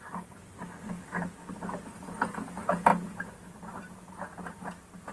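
A 70 W high-pressure sodium lamp being screwed by hand into the lantern's lampholder: a run of small irregular scrapes and clicks as the glass lamp turns in the holder, with one sharper click about three seconds in. A faint steady low hum runs underneath.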